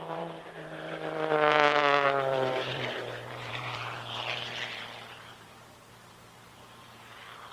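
An aircraft flying past, its engine tone dropping in pitch as it goes by, loudest about one and a half seconds in, then fading to a low steady hum as it moves away.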